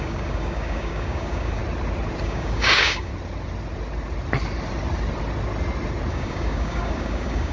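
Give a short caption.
Road traffic running past with a steady low rumble and wind buffeting the microphone.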